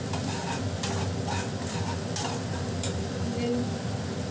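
Masala paste sizzling as it fries in a pan while a spatula stirs it, with a few sharp taps and scrapes of the spatula against the pan. The paste is being fried until its raw smell cooks off.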